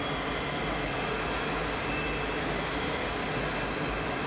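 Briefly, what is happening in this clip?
Steady, loud mechanical whir and hiss of a running stainless-steel mixing tank, its agitator motor churning liquid detergent, unchanging throughout.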